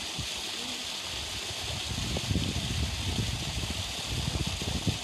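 Steady hiss of running water. From about one and a half seconds in, irregular low rumbling joins it and grows louder near the end.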